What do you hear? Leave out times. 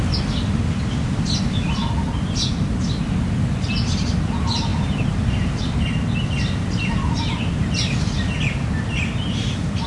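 Birds chirping and calling over a steady low hum.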